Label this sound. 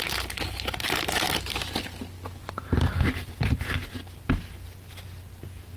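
card pack wrapper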